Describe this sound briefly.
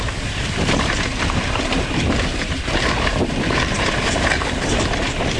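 Mountain bike riding a rocky singletrack: tyres rolling over dry leaves and rocks, with many small clicks and rattles from the bike. Wind noise on the handlebar-mounted camera's microphone runs underneath.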